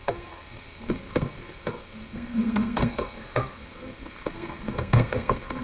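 Typing on a computer keyboard: irregular, spaced keystrokes, with two louder key strikes about two and a half and four and a half seconds in.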